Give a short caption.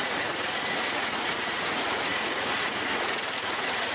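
CMV-22B Osprey tiltrotor, its twin turboshaft engines and proprotors running at high power as it lifts off the flight deck and climbs away. A loud, steady rotor and turbine noise.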